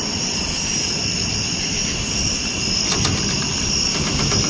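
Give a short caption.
Summer night insect chorus: crickets chirring steadily in several high-pitched bands.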